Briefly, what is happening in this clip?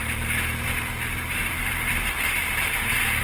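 BMW R1200GS boxer-twin engine running under way, with wind rushing over the microphone.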